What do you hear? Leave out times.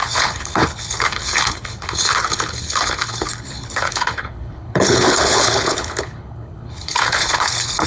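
Pumice granules poured into a plastic pot as a drainage layer, in several pours with short pauses between them.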